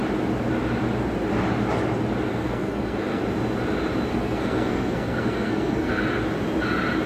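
Steady rumble of container terminal machinery, a quay crane and a straddle carrier running, with a low hum underneath. From about three and a half seconds in, a warning beeper sounds in a regular repeating pattern, about one and a half beeps a second, growing louder.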